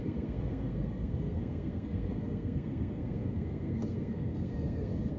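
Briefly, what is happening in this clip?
Airliner cabin noise on a night landing approach.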